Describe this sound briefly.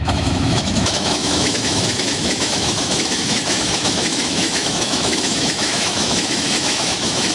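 A diesel-hauled passenger train, the Pakistan Express, passes close by. It begins with the locomotive's low engine rumble as it approaches.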